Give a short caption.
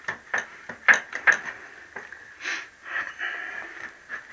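Irregular knocks, clicks and clunks from handling tools and metal parts at a motorcycle engine on the workbench.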